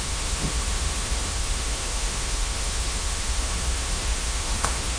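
Steady hiss of recording noise with a faint steady high whine, and one short sharp click near the end.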